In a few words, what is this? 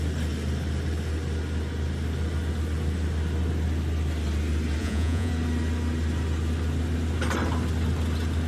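toy truck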